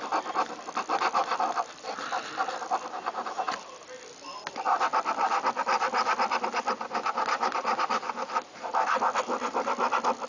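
A coin scratching the coating off a paper scratch-off lottery ticket in quick back-and-forth strokes, about seven a second. There is a brief pause a little before halfway, and another short one near the end.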